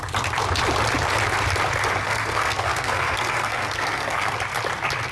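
Audience applauding: many hands clapping at once, starting just after the welcome and thinning out near the end.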